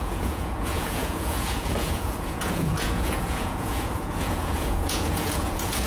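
A curtain being handled and hung: fabric rustling with scattered light clicks and knocks, which come thicker near the end.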